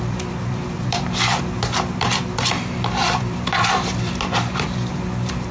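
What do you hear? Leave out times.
A spoon scraping and clicking against the side of a bowl in uneven strokes, stirring a thick mixture of cream of mushroom soup, lemon juice and milk until smooth.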